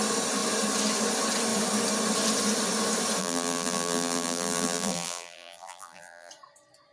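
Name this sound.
water tap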